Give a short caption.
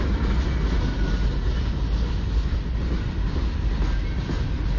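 Freight cars of a mixed manifest train rolling past.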